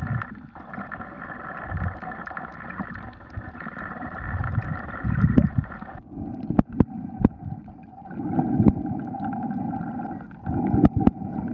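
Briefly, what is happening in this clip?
A boat's motor runs with a steady drone, under irregular water sloshing and gurgling and a few knocks.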